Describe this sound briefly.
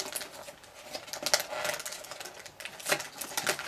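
A small cardboard LEGO box being opened by hand, with scattered clicks and scrapes of the card flaps and tabs.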